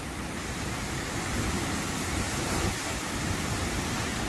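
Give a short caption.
Storm of heavy rain and strong wind lashing trees.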